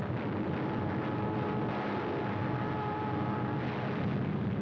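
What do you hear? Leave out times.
Steady roar of aircraft engines in a dubbed newsreel battle soundtrack.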